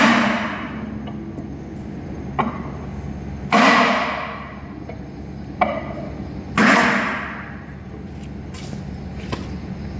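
Sledgehammer blows driving a stuck piston out of a Cummins engine block: three heavy metallic bangs about three and a half seconds apart, each ringing on for about a second, with lighter knocks between them.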